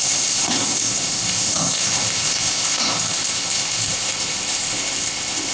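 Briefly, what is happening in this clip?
Raw banana kofte deep-frying in hot oil, a steady sizzle.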